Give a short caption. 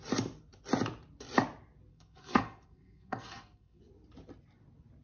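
Cleaver slicing a knob of fresh ginger on a wooden cutting board.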